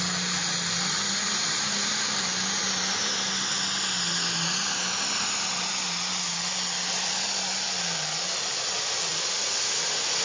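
Turbocharged diesel engine of an International pulling tractor at full throttle, dragging the sled down the track, with a high turbo whine that slowly falls in pitch over the second half of the run. The engine sound drops off sharply near the end as the pull stops.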